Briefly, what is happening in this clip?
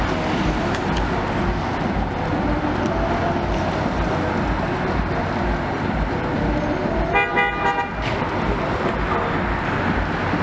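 Fire apparatus's diesel engine idling with a steady, low, pulsing rumble.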